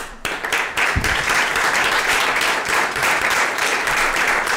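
Audience applauding: a few scattered claps at first, then many hands clapping steadily from about a second in.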